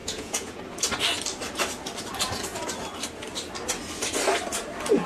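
Close-up eating sounds: chewing and wet lip-smacking with many small crackling clicks, and a short falling tone near the end.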